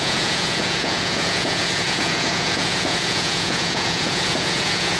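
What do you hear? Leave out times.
Automatic spray-bottle filling and capping machine running: a steady mechanical clatter of bottles and conveyor over a constant motor hum.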